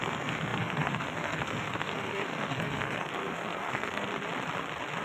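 Heavy rain falling steadily, heard from under an umbrella, with the drops hitting the umbrella and the roofs around it as an even hiss.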